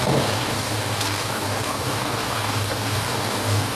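Taro pieces simmering in a thin broth in a metal wok, bubbling and crackling steadily, with a metal spatula scraping the wok briefly near the start. A steady low hum runs underneath.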